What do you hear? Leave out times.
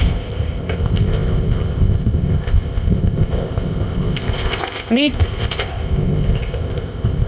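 Heavy wind rumble on a helmet-mounted GoPro's microphone as a KHS Lucky 7 downhill mountain bike runs fast down a dry dirt trail, with tyre noise on the dirt and scattered rattles and clicks from the bike.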